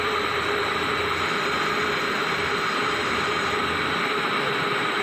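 CNC lathe running, its spindle turning a metal workpiece under the cutting tool: a steady machining noise with a constant whine. A low hum underneath drops away about a second in.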